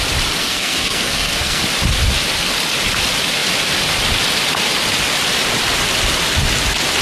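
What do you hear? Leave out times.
Waterfall: a thin cascade of water falling down and splashing onto rock, making a steady hiss.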